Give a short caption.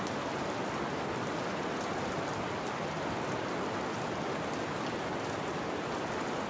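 Steady rain on a window: an even hiss of rainfall with scattered sharp drop ticks against the glass.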